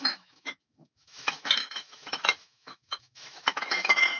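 Empty glass wine bottles clinking and knocking against each other as they are gathered into a plastic garbage bag. It is an irregular string of bright ringing clinks, busiest about one and a half seconds in and again near the end.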